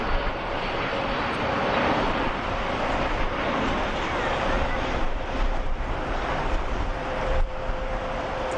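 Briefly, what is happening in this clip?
Jet engines of a Boeing 787 Dreamliner climbing out just after takeoff: a steady, broad rumble with a thin, steady whine running through it.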